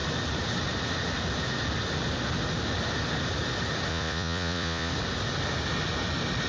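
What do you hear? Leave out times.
C-17 Globemaster III's four Pratt & Whitney F117 turbofan engines running steadily on the ground: a continuous jet rush with a high, steady whine on top.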